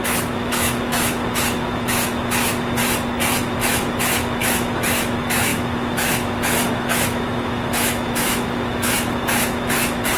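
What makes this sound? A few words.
spray can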